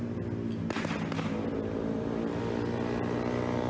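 Motorbike engines running hard at steady high revs as riders speed along a street, with a couple of sharp cracks about a second in.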